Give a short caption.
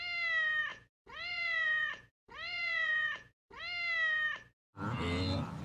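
A cat meowing over and over: first a run of short, irregular meows.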